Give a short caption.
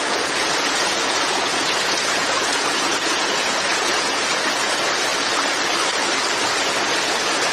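River water flowing steadily, an even, unbroken rush of water with no changes or distinct splashes.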